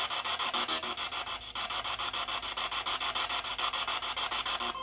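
Spirit box scanning through radio frequencies: a continuous stream of choppy static, chopped into even pulses several times a second, with faint brief snatches of tone.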